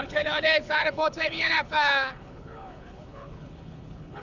Tehran Province, Tehran, District, N Kargar, No., Iran - Taxi drivers asking for passengers